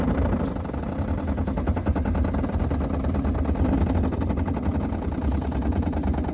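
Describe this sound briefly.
Crawler-mounted drilling rig working: a loud, low, steady mechanical running that grows heavier and denser.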